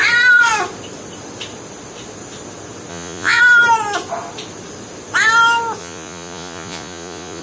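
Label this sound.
cat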